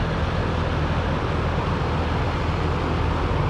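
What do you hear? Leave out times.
C-42 microlight's propeller engine running steadily while it warms up on the ground.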